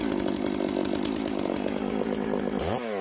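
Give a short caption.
Farmertec Holzfforma G660, a 92cc two-stroke chainsaw, running at idle on its factory carburettor settings.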